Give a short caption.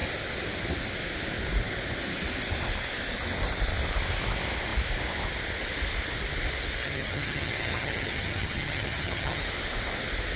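Mountain stream cascading over boulders: a steady rush of falling water, with wind rumbling on the microphone in gusts.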